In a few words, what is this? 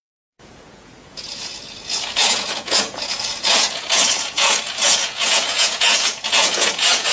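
scraping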